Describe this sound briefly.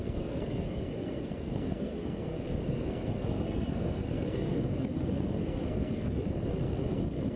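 Loud, steady wind rumble buffeting the microphone on a bicycle speeding downhill on a paved road.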